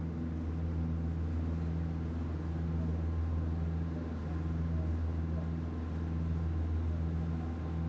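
Boat engine running steadily under way: a loud, deep drone with a regular throb repeating a little faster than once a second, over a hiss of wind and water.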